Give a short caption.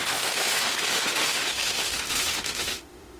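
N scale model steam train running on track: a steady hiss of wheels and motor that fades in and out.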